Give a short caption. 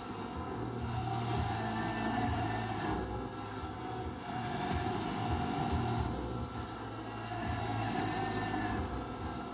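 Haas VF3 CNC vertical mill's spindle and cutter milling 1018 cold-rolled steel, a steady loud running noise.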